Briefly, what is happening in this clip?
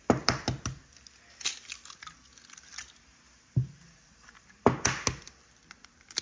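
Kitchen handling noises.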